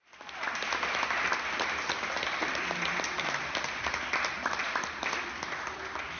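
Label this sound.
audience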